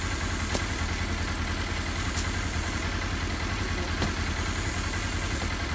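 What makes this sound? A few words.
UTV engine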